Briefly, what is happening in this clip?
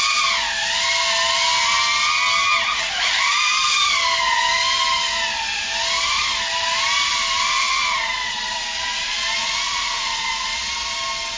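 Tiny whoop micro quadcopter's motors and propellers whining at a high pitch.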